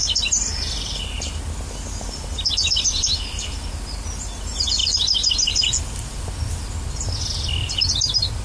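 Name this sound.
animal calls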